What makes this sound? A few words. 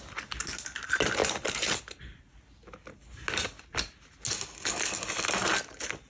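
crinkling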